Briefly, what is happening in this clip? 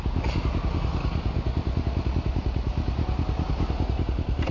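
Kawasaki Ninja 250's parallel-twin engine idling steadily, with an even, fast low pulse that does not rise or fall.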